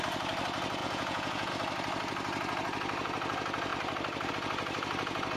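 Walking tractor's single-cylinder diesel engine running steadily with a rapid, even firing beat as it pulls a plough through the soil.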